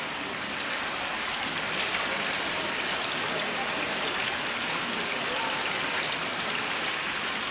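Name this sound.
running water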